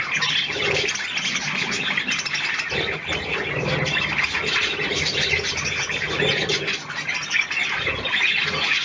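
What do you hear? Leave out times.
A flock of budgerigars chattering and squawking all at once, a dense, unbroken warble of many birds calling together.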